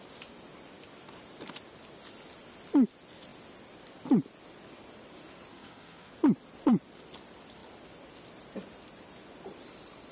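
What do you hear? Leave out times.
Steady high-pitched insect chorus.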